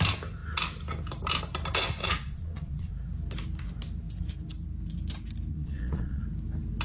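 Small steel hardware clinking and tapping: a bolt and washer being worked through a winch's mounting plate into a steel hitch mount. Irregular sharp clicks come in clusters, with a run of quick light ticks about four and a half to five and a half seconds in.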